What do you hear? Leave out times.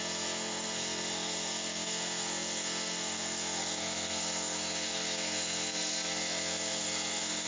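Datsun Go's three-cylinder petrol engine running steadily during a carbon-cleaner decarbonising treatment, drawing cleaner in through a hose into the intake, with a steady whine and hiss.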